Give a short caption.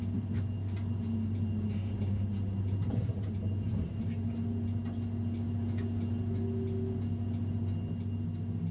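Tram running: a steady low hum throughout.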